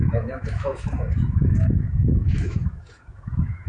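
A rooster clucking softly a few times about half a second in, over an uneven low rumble.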